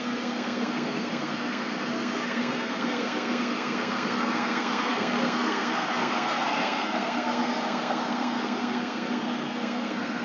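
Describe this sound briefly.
Steady machinery engine hum: a constant low drone over a noisy rumble.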